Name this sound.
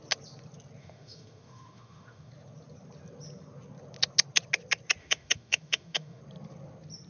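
clicks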